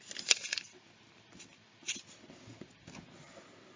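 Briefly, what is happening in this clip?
A square sheet of origami paper being folded by hand, turned over and pressed flat on a cutting mat: irregular crisp rustles, swishes and crackles as the creases are made and smoothed.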